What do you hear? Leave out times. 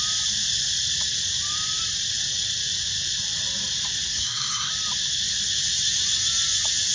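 Loud, steady, high-pitched drone of forest insects.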